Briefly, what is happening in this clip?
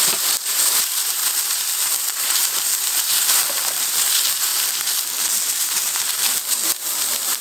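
Marbled beef steaks sizzling on a hot griddle pan over a portable gas stove: a steady high hiss dotted with many small crackling pops.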